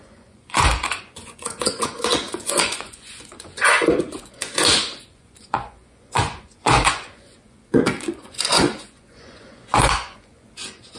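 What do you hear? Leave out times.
Nails being pulled out of cedar boards with pliers: a long series of short, sudden pulls at irregular intervals, each steel nail drawing out of the wood.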